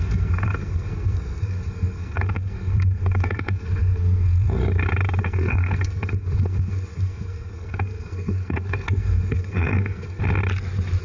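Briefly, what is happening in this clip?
Jeep Cherokee XJ crawling off-road at low speed, heard from beneath the vehicle: a steady low engine and drivetrain drone, with clusters of knocks and rattles from the suspension and underbody a few times as it goes over logs and rough ground.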